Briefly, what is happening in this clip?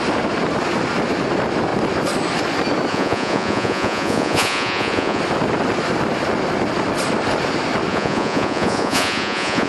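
Heavy open-die forging press at work on a red-hot steel ring.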